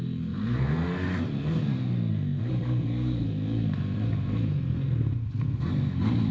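Pit bike's small single-cylinder engine revving up and down again and again as it is ridden, the pitch rising and falling about once a second and growing a little louder as the bike comes closer.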